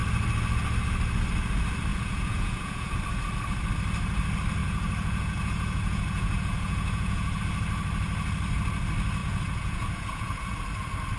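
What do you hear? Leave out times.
Yamaha V-twin cruiser motorcycle riding at a steady pace: its engine runs evenly under the wind and road noise of riding.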